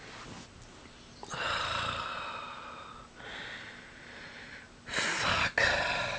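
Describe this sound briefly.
A man breathing heavily in exasperated sighs: three long breaths, the last the loudest.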